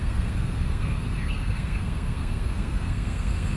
Taipei Botanical Garden, Taiwan - In the Park
in the park, Sony PCM D50 + Soundman OKM II
4 June 2012, ~18:00